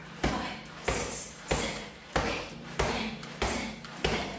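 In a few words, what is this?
punching ball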